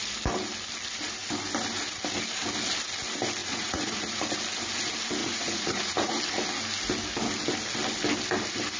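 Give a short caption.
Crushed ginger, curry leaves and dried red chillies sizzling steadily in hot oil in a metal wok. A metal ladle stirs them, with scattered clicks and scrapes against the pan.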